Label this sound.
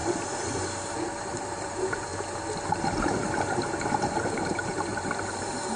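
scuba bubbles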